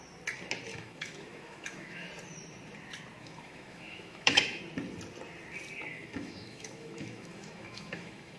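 Close mouth sounds of a person eating rice and fish curry by hand: wet smacking and chewing clicks, scattered through, with a louder cluster about four seconds in.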